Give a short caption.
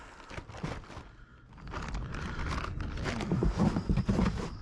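Plastic zip-lock bags of shredded fish berley crinkling as gloved hands handle them.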